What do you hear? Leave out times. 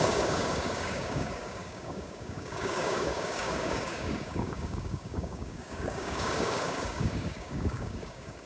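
Ocean surf breaking on a beach.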